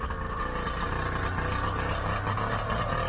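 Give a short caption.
Small boat engine running steadily just after a cold start, after several days unused, with the choke still pulled fully on, which makes a great racket.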